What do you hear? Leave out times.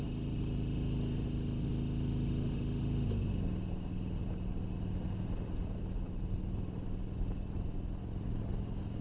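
Harley-Davidson Sportster 1200's air-cooled 1200 cc Evolution V-twin pulls away from a standstill.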